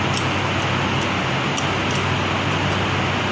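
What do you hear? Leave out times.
Steady hum of workshop machinery, with a few light metallic clicks and clinks of hand tools against the steel adjusting parts of a paper straw packing machine.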